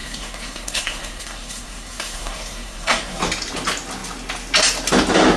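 Kimchi stew simmering in an earthenware pot (ttukbaegi), with a steady fine bubbling crackle. A few louder knocks and clatters of kitchenware come a little past halfway and again near the end.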